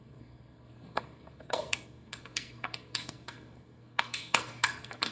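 Aluminium soda can crackling and clicking as it is squeezed and tipped to get out soda that has frozen inside it. The clicks are sharp and irregular, a few at first and then a quick run, starting after about a second and a half.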